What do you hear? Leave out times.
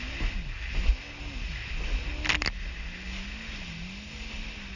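Yamaha jet ski's engine running under way.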